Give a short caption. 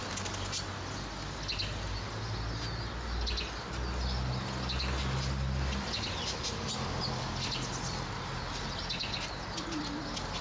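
Eurasian siskins calling with many short, high chirps and twitters.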